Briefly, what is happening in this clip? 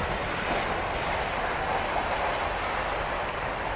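Sea surf washing in and breaking over shoreline rocks.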